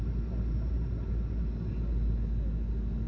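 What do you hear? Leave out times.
In-flight cabin noise of a Boeing 717-200: the steady roar and drone of its rear-mounted Rolls-Royce BR715 turbofans and airflow.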